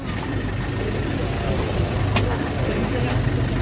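Safari bus running along a rough track, heard from inside the cabin: a steady low engine hum and road rumble, with a few sharp rattles or clicks from the body in the second half.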